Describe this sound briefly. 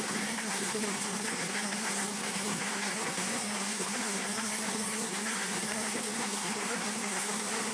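Passenger train coaches rolling past close by.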